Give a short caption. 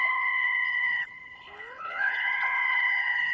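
Red-throated loons calling as a pair in territorial display: a quick run of short gliding notes.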